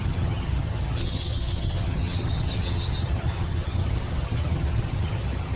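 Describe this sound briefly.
Outdoor backyard ambience.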